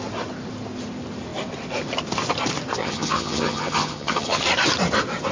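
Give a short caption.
A dog panting hard in repeated bouts.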